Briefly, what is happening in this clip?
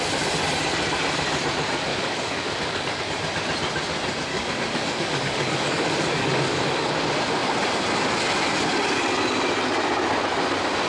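Freight train cars rolling past close by: a steady loud rumble and rattle of steel wheels on the rails, with clickety-clack from the wheels.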